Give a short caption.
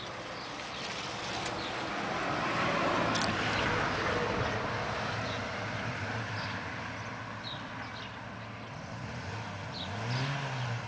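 Passing road traffic: its noise swells and fades.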